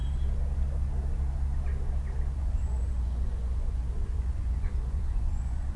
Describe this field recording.
A Narrowboat passes a small beach uncovered by the river. The boat's wash laps the sand then rebounds from the opposite bank. At the end two geese fly overhead together. The mics and recorder are in a rucksack suspended from an umbrella stuck in the sand. MixPre 3 with 2 x Beyer Lavaliers.